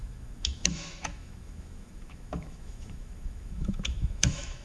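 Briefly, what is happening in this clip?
Handheld torque driver, set at about 25, tightening scope ring screws one after another in a cross pattern: many irregular sharp clicks and ticks, a few with a brief rasp.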